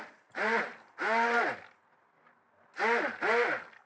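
Five loud, drawn-out vocal sounds. Each one rises and then falls in pitch. Three come in quick succession, and after a pause two more follow near the end. No blender motor is heard.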